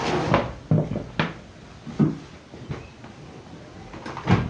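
Handling noise from a coiled rubber power cord being unwound and laid on a wooden table: several short rustles and knocks, with no motor running.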